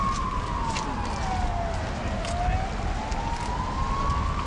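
An emergency vehicle's siren wailing slowly: its pitch falls over about two seconds, then climbs again toward the end, over a low rumble of city street noise.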